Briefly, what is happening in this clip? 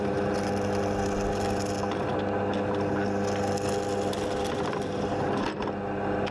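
Drill press running steadily with a 7 mm twist bit boring through a plywood board.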